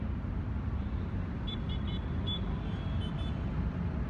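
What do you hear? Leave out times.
Busy city road traffic at an intersection: a steady low rumble of motorcycle, auto-rickshaw, car and bus engines.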